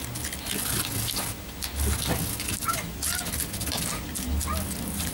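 Polyester-resin-soaked chopped strand mat being pressed and stippled down with gloved fingers and a paintbrush while wetting it out: faint, irregular wet pats, dabs and clicks. A few short high chirps sound in the middle.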